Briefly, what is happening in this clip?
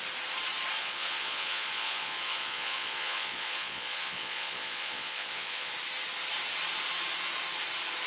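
Electric angle grinder grinding the steel face of a railroad-rail anvil, cleaning it up, running steadily and loudly throughout.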